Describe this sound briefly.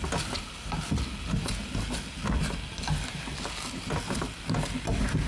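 Silicone spatula stirring and mashing flour into hot melted butter and water in a saucepan, the thickening churro dough squishing and the spatula scraping and knocking against the pan.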